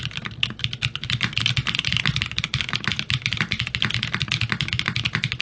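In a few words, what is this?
mechanical keyboard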